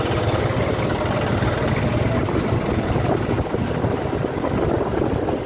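A vehicle's engine running steadily at idle, a continuous low rumble.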